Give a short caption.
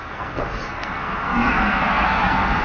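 Electric trolling motor on a fishing kayak running.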